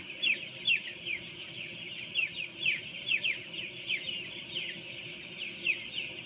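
A large flock of young broiler chicks, 11 days old, peeping continually. Many short, high, falling peeps overlap, several a second.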